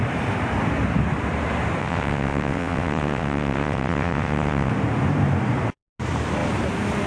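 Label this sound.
traffic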